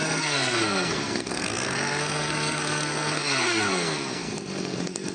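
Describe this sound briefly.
Small Robin 22cc brush-cutter engine running.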